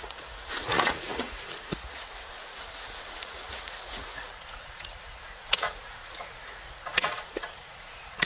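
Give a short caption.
Knife cutting and chopping into a big sailfish, starting at the head: irregular knocks and scraping.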